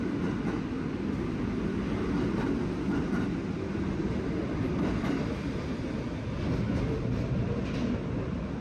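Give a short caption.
R46 subway train pulling out of the station and running along the platform.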